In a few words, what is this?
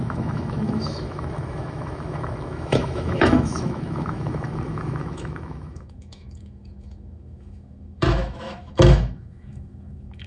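boiling water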